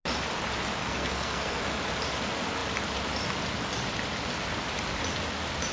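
Steady rushing hiss of outdoor city ambience, with a brief dropout about a third of half a second in.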